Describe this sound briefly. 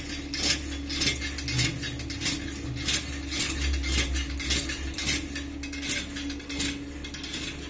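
Pedal-powered hacksaw running: a bicycle chain drives a cam that pushes the blade back and forth, each stroke rasping through the pole with a clattering of the metal linkage and frame.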